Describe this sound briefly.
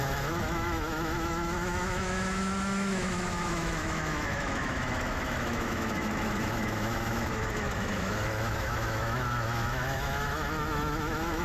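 Junior Rotax 125 cc single-cylinder two-stroke kart engine running hard on track, its pitch climbing and dropping again and again as the revs rise and fall.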